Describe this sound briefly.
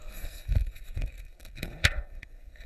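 Wordless shouts and grunts from an angler fighting a hooked bass to the bank, over a steady low wind rumble on the microphone, with a few sharp knocks of handling.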